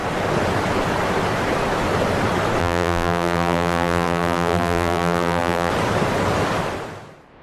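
Whitewater of Perunthenaruvi waterfall rushing over rocks, a steady loud rush of water that fades out near the end.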